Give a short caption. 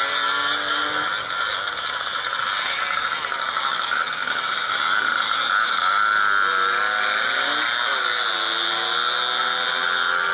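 Several small classic off-road motorcycles with Fichtel & Sachs two-stroke engines running close together, revs rising and falling over and over as the riders work the throttles around the course.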